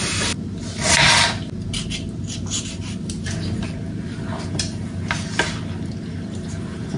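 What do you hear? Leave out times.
Kitchen food-prep sounds.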